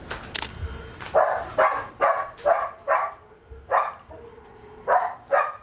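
A dog barking, about eight short barks in quick succession with brief gaps between them.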